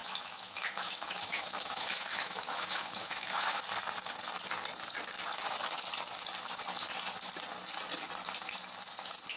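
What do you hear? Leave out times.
Batter-coated stuffed kakrol (spiny gourd) halves deep-frying in mustard oil in a steel kadai: a steady sizzle with fine crackling. There are occasional clinks and scrapes of a metal spatula on the pan as the pieces are turned.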